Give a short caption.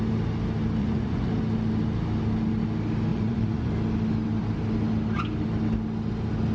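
Engine running at a steady speed, a loud even drone that does not change.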